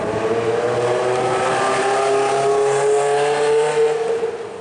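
Ferrari F355's V8 accelerating hard, revs climbing steadily in one gear, then dropping away near the end as the car pulls off.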